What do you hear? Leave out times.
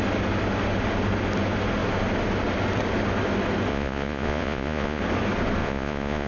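Steady engine drone and tyre road noise heard from inside a moving car.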